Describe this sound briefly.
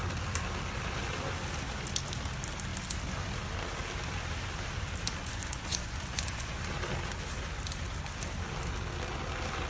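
Light rain: scattered drops ticking now and then over a low, steady outdoor rumble.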